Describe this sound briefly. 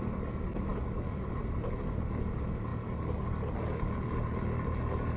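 Motor scooter's engine running steadily while riding, with a steady whine and a haze of wind and road noise.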